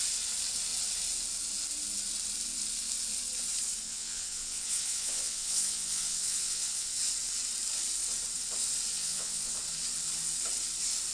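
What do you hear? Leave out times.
Beef steak sizzling loudly as it sears.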